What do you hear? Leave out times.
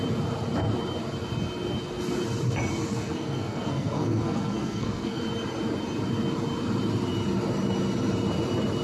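Bearing factory machinery running: automatic bearing-ring grinding machines giving a steady din with several held whining tones, and a few short knocks.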